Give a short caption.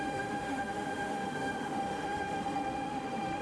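Barcelona metro trains.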